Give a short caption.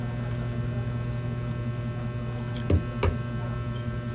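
Four sharp clicks of eating utensils knocking against plates and a bowl.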